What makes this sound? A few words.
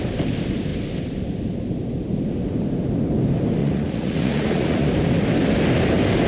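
ocean waves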